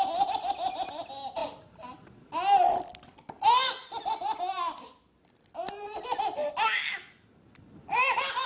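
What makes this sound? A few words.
baby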